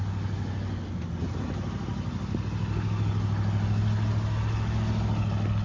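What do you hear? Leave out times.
Ford F-350 pickup's engine running under load as the truck crawls up a slickrock ledge.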